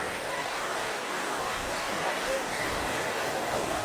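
Steady rushing of water over small river cascades into a pool, with the chatter of a crowd of bathers in the background.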